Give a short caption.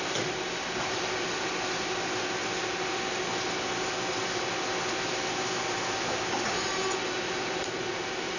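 1991 Mazak ST-20 CNC turning center running with a steady hum holding several constant tones, broken by a scattering of sharp clicks and clunks as the tailstock and its quill move up to the workpiece and back.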